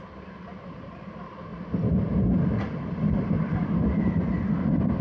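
Rolling thunder from an approaching thunderstorm: a low rumble that swells loud about one and a half seconds in and keeps rumbling in repeated surges.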